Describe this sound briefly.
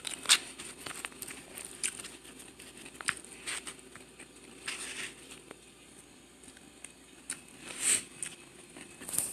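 Scattered handling noises: clicks, taps and crinkling of a plastic water bottle and things on a table.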